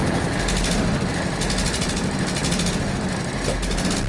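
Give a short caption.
Briggs & Stratton 190cc single-cylinder engine on a Craftsman 6.5 HP self-propelled push mower, running steadily just after being pull-started.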